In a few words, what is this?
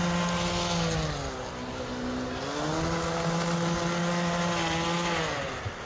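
power broom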